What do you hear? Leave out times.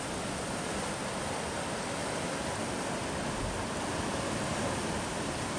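Steady, loud rush of sea surf breaking against a rocky volcanic shore.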